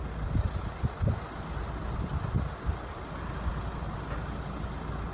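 Wind buffeting the microphone outdoors: an uneven low rumble with irregular gusty thumps.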